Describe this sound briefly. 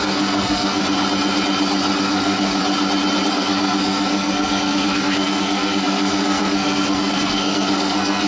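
Electric stand mixer running steadily at one speed, its twin beaters whipping egg whites and caster sugar into meringue.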